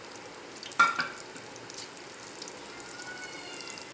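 Battered chicken pakoras deep-frying in hot oil over a medium flame, a steady sizzle. A brief high-pitched sound rises over it about a second in, and the sizzle cuts off suddenly just before the end.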